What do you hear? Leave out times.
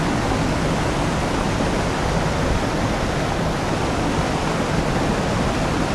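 Mountain creek water rushing over granite boulders in a small whitewater cascade into a pool: a loud, steady, even rush.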